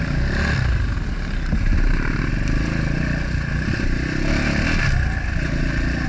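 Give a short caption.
Enduro dirt bike engine running under load as it is ridden along a rough dirt track, with a few short knocks from the bike going over bumps.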